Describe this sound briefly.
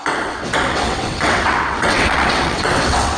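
Table tennis rally in doubles.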